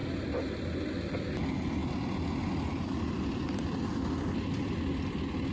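Fire engine's diesel engine idling, a steady low rumble.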